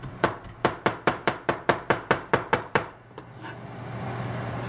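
Chinese cleaver rapidly chopping fresh ginger on a plastic cutting board, about five even strokes a second, stopping about two and a half seconds in. A steady low hum follows.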